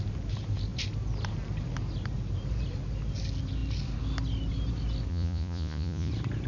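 Small birds chirping and whistling on and off over a steady low rumble, with a few faint clicks.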